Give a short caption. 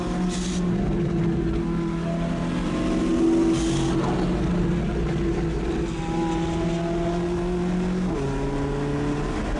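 Supercar engine running under load.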